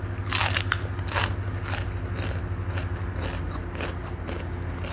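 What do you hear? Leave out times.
Close-up mouth sounds of someone chewing a Thai noodle salad with crisp fresh lettuce: many small wet crunches and clicks.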